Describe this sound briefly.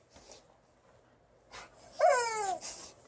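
Alaskan Malamute giving two short vocalizations, each falling in pitch.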